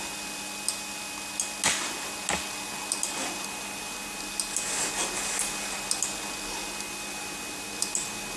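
Scattered clicks of a computer mouse and keyboard, about a dozen in all and several in quick pairs, with two louder clicks about one and a half seconds in.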